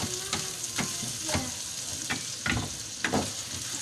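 Sliced hot dogs, ham and ground pork sizzling in a nonstick frying pan, with a spatula stirring them and scraping and knocking against the pan at irregular moments.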